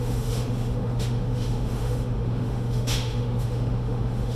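A plastic pouch of protein bar mix being handled, with a few brief crinkles, the loudest about three seconds in, over a steady low hum.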